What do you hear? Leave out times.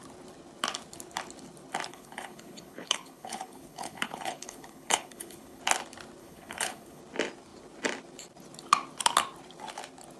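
Close-up biting and chewing of a chunk of pressed chalk.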